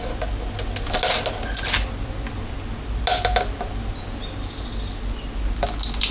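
A few light knocks and taps from kitchen handling. About five and a half seconds in, vegetables start sizzling gently in olive oil in a pan as they sweat.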